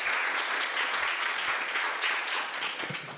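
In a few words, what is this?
applause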